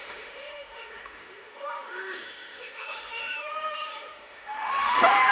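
Indoor basketball game sounds in a large gym: a basketball being dribbled on the hardwood, and scattered calls from players and spectators. The voices get louder about four and a half seconds in.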